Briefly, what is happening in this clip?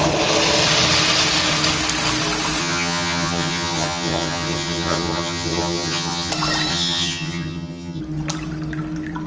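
A Kohler Branham urinal flushing.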